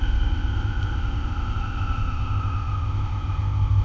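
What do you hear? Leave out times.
BMW motorcycle engine under way, its whine falling as it eases off.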